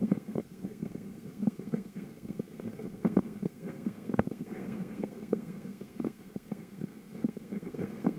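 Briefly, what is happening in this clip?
Bicycle being ridden, heard through a camera mounted on it.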